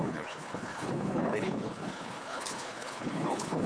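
Indistinct talking: a person's voice speaking in short phrases that cannot be made out.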